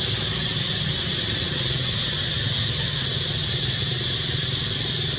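An engine running steadily off-screen, a low even rumble with a constant high hiss over it.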